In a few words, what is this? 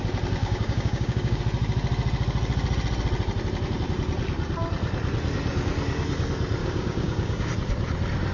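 motorcycle exhaust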